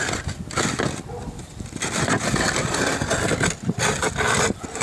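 Roof tiles being lifted and shifted in a tile roof valley: an uneven run of clacks and scrapes of tile against tile and flashing.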